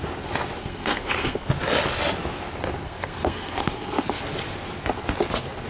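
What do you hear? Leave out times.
Cat biting, clawing and wrestling a hard plastic toy mouse on a laminate floor: faint, irregular clicks, scrapes and rustles.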